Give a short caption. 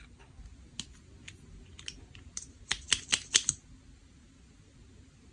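Slime being pressed and worked by hand, its trapped air popping in small sharp clicks.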